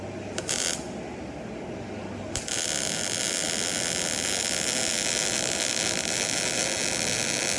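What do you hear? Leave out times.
Wire-feed (MIG) welding arc.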